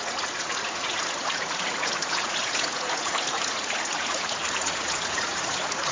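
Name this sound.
fountain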